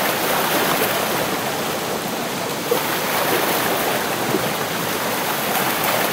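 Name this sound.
waves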